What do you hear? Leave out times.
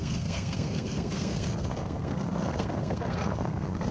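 Steady wind noise buffeting the microphone, over the wash of surf breaking on the beach.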